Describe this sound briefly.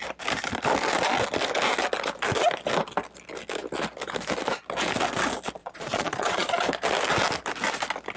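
Latex modelling balloons rubbing and scraping against each other as a balloon tail is twisted around the neck of a twisted-balloon figure and pulled through a loop.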